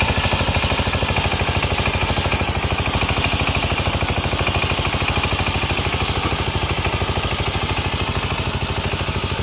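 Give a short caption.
Walking power tiller's horizontal single-cylinder diesel engine running steadily with a rapid, even chugging while it pulls its cage wheels and rotary tiller through flooded paddy mud.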